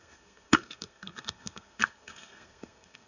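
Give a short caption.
Brass American 1100 padlock being handled and taken apart by hand: scattered small metal clicks, clinks and scrapes of the lock body, its key and small tools, coming in clusters several times.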